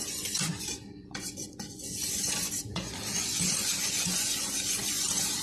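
A wire whisk stirring cornstarch into cold milk in a metal bowl, the wires scraping and clinking against the bowl, with a few sharper clinks. The whisking drops away briefly about a second in, then picks up again. This is the stage of dissolving the starch in the cold milk so it doesn't clump.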